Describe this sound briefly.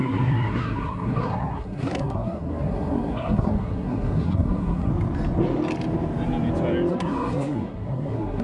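Camaro SS 6.2-litre V8 heard from inside the cabin, running under load.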